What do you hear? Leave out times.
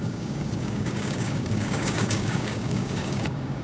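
A wire shopping cart rolling across a hard store floor, its wheels and frame rattling, over a steady low hum.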